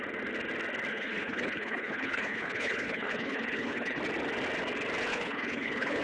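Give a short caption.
Lifted four-wheel-drive SUV's engine running at high revs, loud and steady, as it pushes through a mud pit.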